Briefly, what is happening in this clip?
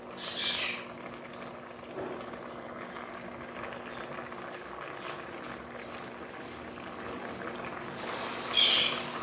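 Fish stewing in a thick tomato sauce in an aluminium pot on a gas stove, simmering with a low, steady bubbling.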